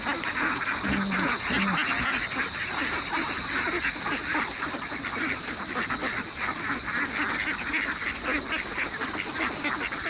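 A large flock of domestic ducks feeding, quacking low and continually over a dense crackling clatter of many bills pecking and dabbling at feed on a tarp. A single clearer call stands out about one and a half seconds in.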